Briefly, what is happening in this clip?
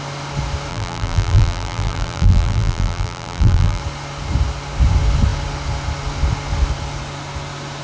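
Marker writing on a whiteboard, heard as irregular soft low bumps and rubs as each stroke is drawn, over a steady low electrical hum.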